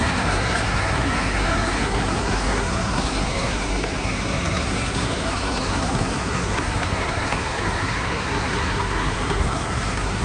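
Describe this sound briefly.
Heavy diesel engine of earthmoving construction machinery running steadily.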